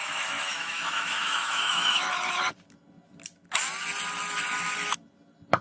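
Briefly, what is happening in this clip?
Cordless drill turning a tap into a hole in a brass piece held in a vise, cutting a thread.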